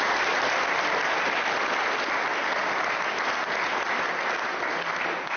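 Audience applauding: many people clapping at once, loud and steady, then dying away near the end.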